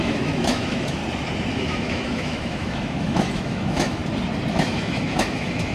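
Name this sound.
steam train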